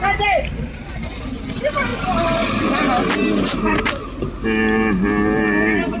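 A vehicle horn sounds for about a second near the end, over the low rumble of an idling car engine.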